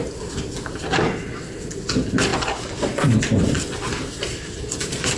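Pages of a Bible being turned and handled in a quiet room: a few faint, short paper rustles and taps spread across the stretch.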